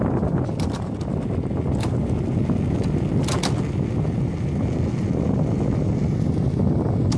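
Steady low rumble of wind buffeting the microphone and tyres rolling on asphalt, recorded while moving at speed alongside an electric unicycle, with a few sharp clicks.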